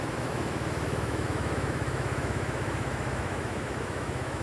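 Steady rushing of a swollen, muddy river in flood, with a low, fast, even throb running beneath it.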